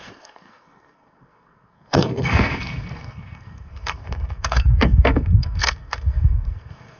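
One shot from an Eddystone Model 1917 bolt-action rifle in .30-06, about two seconds in, with a short echo. About two seconds later comes a run of sharp metallic clicks as the bolt is worked, over a low rumble on the microphone.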